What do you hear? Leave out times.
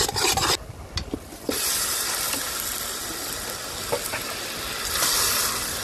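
A metal spoon scrapes and clicks rapidly against an aluminium pot as a paste is stirred in sizzling oil.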